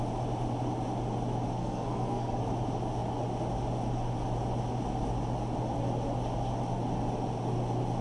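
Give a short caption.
Steady low hum with hiss underneath, the constant background noise of the recording setup.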